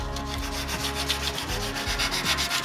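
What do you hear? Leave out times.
Hand sanding of a steel wrench: a small abrasive block rubbed quickly back and forth along the wrench, a dense run of even scratching strokes, to clean rust off the steel.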